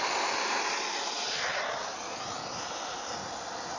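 A flame lighting with a sudden whoosh, then a steady hissing rush that slowly eases off.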